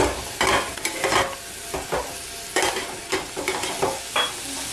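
Metal spatula and lid clinking and scraping against a metal kadhai, several sharp clinks spread over a few seconds, over a faint sizzle from the just-cooked pickle.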